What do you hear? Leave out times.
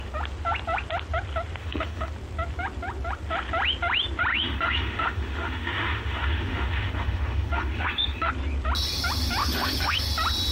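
Hedgehog squeaking.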